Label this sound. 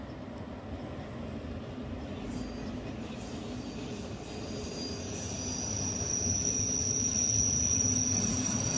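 train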